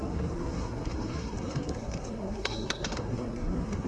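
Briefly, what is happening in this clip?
Fast river water rushing and splashing over rocks, with the low rumble of wind on the microphone.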